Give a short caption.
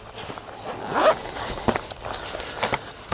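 Zip of a small soft carry case for an E-collar kit being drawn open in short strokes, with scattered clicks and rustles of the case being handled.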